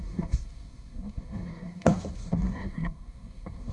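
Handling noise as a welder's earth cable and clamp are lifted out of a cardboard box: a few light knocks and clicks with rustling between them.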